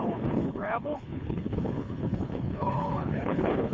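Strong storm wind buffeting the camera microphone in a steady rumble, with a voice breaking through in short stretches in the first second and a few held notes about three seconds in.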